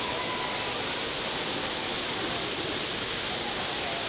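Indoor fountain show's many vertical water jets spraying up and splashing back into the basin: a steady, even splashing hiss.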